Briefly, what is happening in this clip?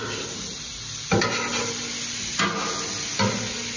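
Vegetables frying with a steady sizzle on a Blackstone 36-inch flat-top griddle, while two metal spatulas toss them, scraping and clinking on the steel cooktop.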